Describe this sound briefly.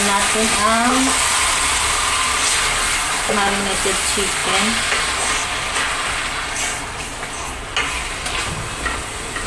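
Marinated chicken pieces sizzling as they fry with browned onions in a stainless steel pot, stirred with a spatula.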